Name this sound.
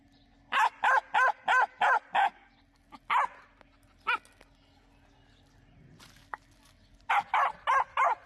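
dog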